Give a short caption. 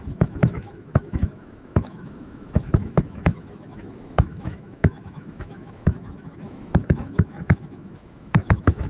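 Stylus tip tapping and clicking on a tablet screen during handwriting.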